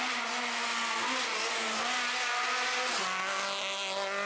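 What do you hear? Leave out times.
Rally car engines revving hard as the cars pull away, the pitch climbing through the gears with quick gear changes. The cars come one after another.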